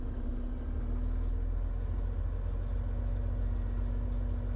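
Truck's diesel engine running, heard from inside the cab: a steady low drone with a steady hum over it, growing a little louder about a second in.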